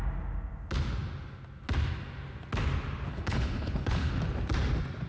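A basketball dribbled on a wooden gym floor. The bounces are sharp single thuds that come faster: about one a second at first, then quicker toward the end.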